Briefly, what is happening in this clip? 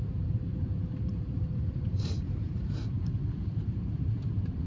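Steady low rumble of engine and airflow noise heard inside the cabin of an Airbus A350-1000 airliner.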